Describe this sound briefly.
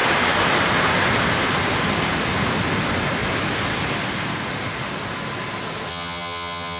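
Landing jet airliner rolling past on the runway.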